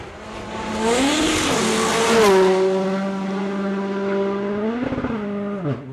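Volkswagen Polo WRC rally car's 1.6-litre turbocharged four-cylinder engine at high revs on a gravel stage. The engine note climbs, then holds steady at full throttle, with a hiss of gravel and tyres loudest about two seconds in. Near the end it rises briefly, drops, and cuts off suddenly.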